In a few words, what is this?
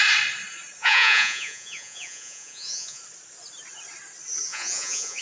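macaw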